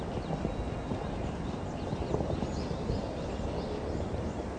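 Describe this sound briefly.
Hoofbeats of a show-jumping horse cantering, a run of irregular dull thuds over a low rumble.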